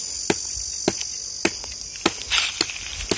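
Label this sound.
knife chopping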